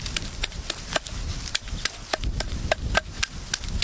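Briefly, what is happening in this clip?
Wooden pestle pounding chillies and garlic in a mortar.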